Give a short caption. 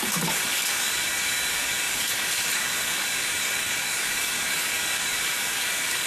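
Scattered short, soft rustles and crackles of a plastic LED light strip and its blue adhesive backing being handled, over a steady background hiss.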